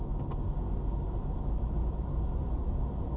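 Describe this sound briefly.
Steady low rumble of engine and tyre noise inside the cabin of a moving car, picked up by a dashcam.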